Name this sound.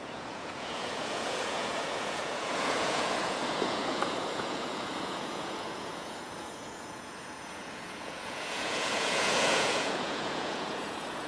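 ocean waves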